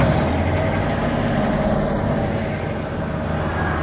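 Semi-truck's engine running with a steady low drone as the tanker rig drives by.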